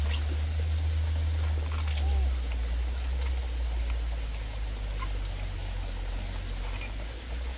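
A few short, arching animal calls over a steady low rumble and a thin, steady high tone.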